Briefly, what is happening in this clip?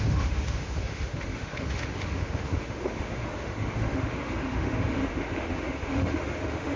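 Wheels rolling on asphalt, with wind noise on the microphone.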